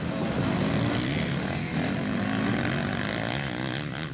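Several motocross bikes revving through a corner, their engine pitch rising and falling as the riders go on and off the throttle. Near the end the sound drops off as the bikes pull away.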